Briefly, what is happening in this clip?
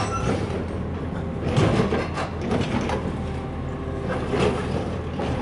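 Crane Carrier LET2 garbage truck with a Heil Rapid Rail side-loader.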